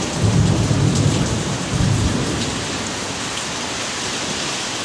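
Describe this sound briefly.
Thunder rumbling over a steady hiss of rain.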